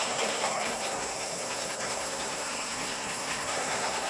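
Small handheld torch's flame hissing steadily as it is passed over wet acrylic paint to pop air bubbles.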